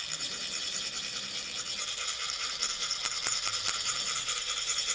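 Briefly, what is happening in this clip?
Metal chak-pur sand funnels being rasped, a rod drawn along their ridged sides to trickle coloured sand onto a sand mandala, making a steady, fast metallic rasp with a ringing edge.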